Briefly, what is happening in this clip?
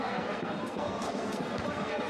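A basketball being dribbled and bouncing on an indoor sport-court floor during a game.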